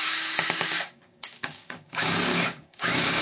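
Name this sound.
cordless drill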